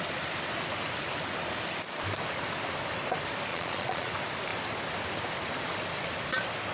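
Steady rushing of a forest stream, with a few sharp knocks of a wooden spoon against a steel mixing bowl as grated potato batter is stirred. The loudest knock comes about six and a half seconds in.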